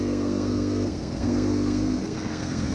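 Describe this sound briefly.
A quad's engine running hard at a steady speed, easing off the throttle several times and picking back up, with a steady hiss of wind and tyres on gravel.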